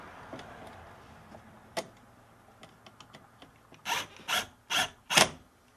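A cordless screwdriver working a screw into a relay-block bracket. A few faint clicks, then, from a little past halfway, a run of seven short, sharp clicks about two a second.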